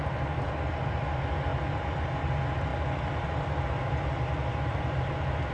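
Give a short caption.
Kyoto Tango Railway KTR8000 diesel railcar standing with its diesel engine idling: a steady low rumble with a steady whine above it.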